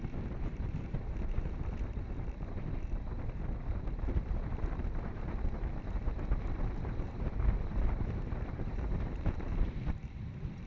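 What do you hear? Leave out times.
Wind buffeting the microphone of a camera on a road bicycle moving at speed: a steady low rushing rumble.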